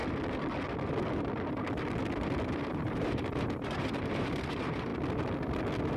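Wind buffeting the microphone: a loud, steady, rumbling noise with no break.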